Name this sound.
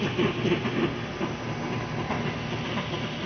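ibis flock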